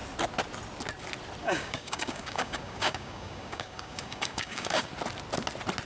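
Small rubber ball dribbled on street asphalt: quick, irregular smacks of the ball on the pavement.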